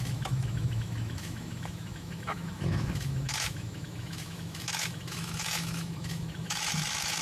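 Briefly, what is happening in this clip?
Camera shutters clicking in short bursts.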